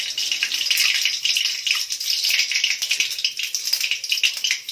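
Mustard seeds sizzling and crackling as they hit hot mustard oil in a kadhai, the first step of a tadka; a dense hiss peppered with small pops, easing slightly in the second half.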